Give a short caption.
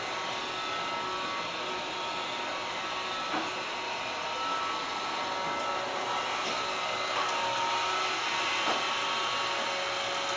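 Roomba robot vacuum running: a steady whir with a few thin steady tones above it, and a few light clicks now and then.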